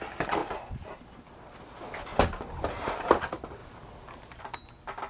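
Handling noise on a wooden workbench: irregular clicks, knocks and rustles as things are picked up and set down, with two sharper knocks near the middle.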